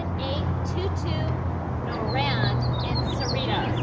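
Small songbirds chirping and twittering in many short, quickly rising and falling notes, more of them in the second half, over a steady low hum.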